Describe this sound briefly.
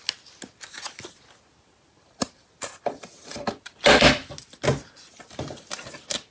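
Trading cards and their cardboard packaging being handled on a table: soft slides, rustles and light clicks.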